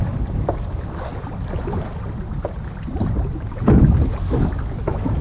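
Lake water sloshing and splashing around a kayak hull as a person wades beside it, with wind buffeting the microphone. There are many small splashes and one louder thump about three and a half seconds in.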